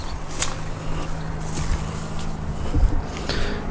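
Footsteps through tall grass and weeds, with a few sharp clicks over a constant low rumble. A faint steady hum comes in about halfway through.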